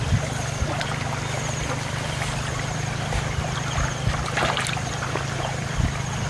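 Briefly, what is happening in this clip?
Shallow muddy water sloshing and trickling as hands grope among grass roots under a ditch bank.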